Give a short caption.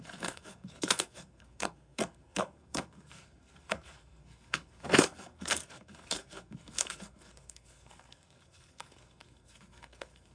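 Pink slime being kneaded, stretched and pressed by hand, giving off an irregular run of sharp pops and clicks.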